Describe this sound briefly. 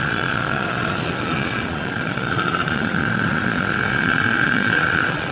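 Busy street traffic.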